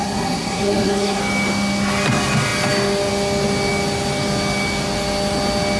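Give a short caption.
Mazak VTC-300C vertical machining center running with its spindle at speed: a steady, layered mechanical whine, with extra tones coming and going a few times.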